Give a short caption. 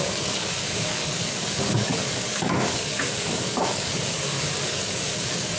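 Shrimp sizzling steadily on a hot electric contact grill, with a few short clicks and knocks of handling.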